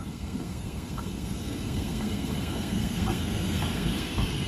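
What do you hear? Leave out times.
Steam locomotive and its carriages rolling slowly into a station: a steady low rumble of wheels on rail.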